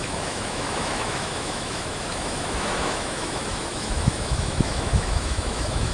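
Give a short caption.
Steady seaside ambience of wind and small waves washing over a shallow shore.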